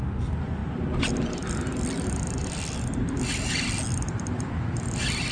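Wind rumbling steadily on the microphone, with a few short bursts of a spinning fishing reel being cranked as a hooked fish is played in on a bent rod.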